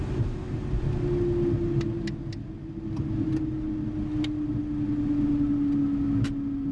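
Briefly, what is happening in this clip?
Jet engines heard from inside the aircraft on short final: a loud, steady rush with an engine whine falling slowly in pitch as power is reduced.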